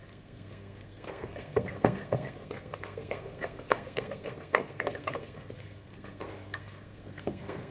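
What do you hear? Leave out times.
Wire whisk stirring a thick whole-wheat flour and milk batter in a stainless steel bowl.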